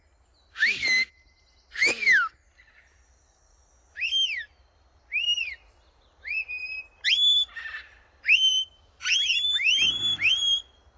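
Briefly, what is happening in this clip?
Parrots calling: repeated short whistles that rise and fall in pitch, broken by about six loud, harsh shrieks in the first two-thirds.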